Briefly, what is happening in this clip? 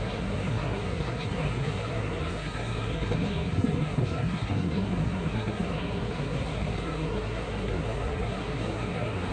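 Sumitomo hydraulic excavator's diesel engine running steadily under load as it digs into a pile of rock and soil.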